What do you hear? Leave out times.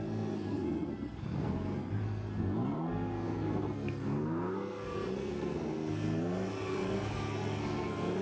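Car engine accelerating hard, its pitch climbing and dropping back several times as it runs up through the gears, over a steady low rumble.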